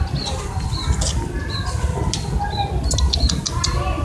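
Small birds chirping, short high calls repeated about twice a second. About three seconds in comes a quick run of five or six sharp clicks.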